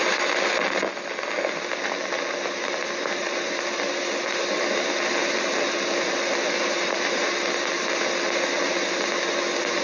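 Steady hiss with scattered faint clicks and crackle, the surface noise of a 1930s optical film soundtrack. A brief cluster of louder clicks comes about half a second in.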